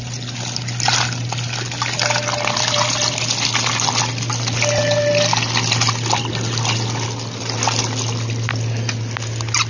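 Water pouring and trickling out of a tipped earthenware pot onto leafy ground, with a few sharp clicks in the second half and a steady low hum underneath.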